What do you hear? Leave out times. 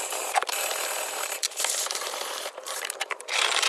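Hand file scraping the rusty steel of a hatchet head clamped in a bench vise, in irregular strokes with short pauses between them.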